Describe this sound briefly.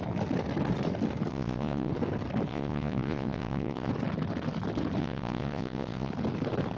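Steady wind rushing over the microphone, mixed with the road noise of a vehicle in motion, unbroken throughout.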